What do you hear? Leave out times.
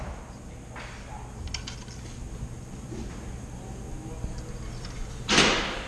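Two shots from a youth recurve bow.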